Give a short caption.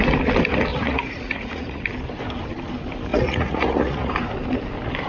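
Mountain bike rolling down a forest trail: tyres crunching over loose stones and dirt, with scattered knocks and rattles from the bike jolting over bumps.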